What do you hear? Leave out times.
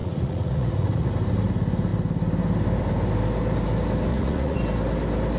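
Scania 113M 320 truck's inline-six diesel running under a heavy load, a crawler crane on a dolly trailer.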